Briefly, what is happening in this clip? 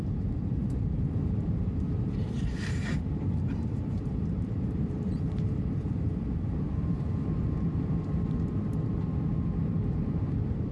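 Steady cabin noise inside an Airbus A320-232 on final approach: a low rumble of its IAE V2500 engines and airflow over the fuselage, with a faint steady hum.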